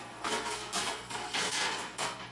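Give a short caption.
Metal pans and baking sheets clattering and scraping in the storage drawer under an oven as one is pulled out.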